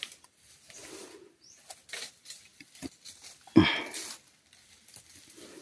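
Rustling and small clicks of hands working a stick and cord while setting a bird snare, with one louder sharp sound about three and a half seconds in.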